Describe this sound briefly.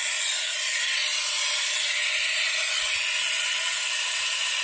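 Compressed air hissing steadily through a venturi coolant vacuum-fill tool as it pulls a vacuum on the car's cooling system before refilling.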